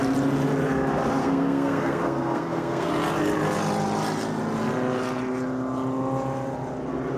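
Several vintage race car engines running hard as the cars come through a corner one after another. About halfway through, one engine note drops in pitch as a car goes by.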